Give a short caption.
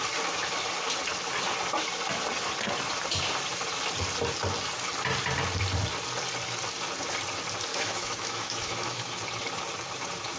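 Hot oil sizzling in an electric deep fryer as a battered chicken breast fries.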